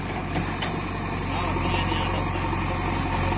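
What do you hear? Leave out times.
JCB backhoe loader's diesel engine running steadily as the backhoe arm digs soil, a constant low hum.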